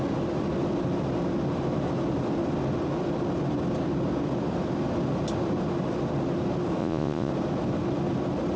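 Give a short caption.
Steady cabin noise of a Boeing 737 airliner in flight: a constant loud rush of engines and airflow, heaviest in the low range with a steady hum, unchanging throughout.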